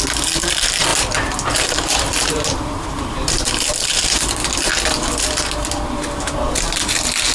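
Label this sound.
foil wrapper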